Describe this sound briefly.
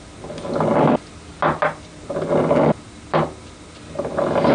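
The steel adjusting screw of an adjustable wrench being handled on a wooden workbench: a knock as it is set down.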